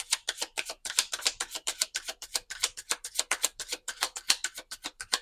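Rapid, sharp, fairly even clicking, about nine clicks a second.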